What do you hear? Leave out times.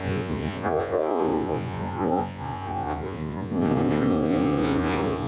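Lions growling while competing over a zebra kill.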